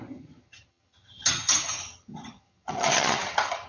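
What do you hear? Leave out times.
Handling noise on a cabinet carcass while a rolling shutter is fitted.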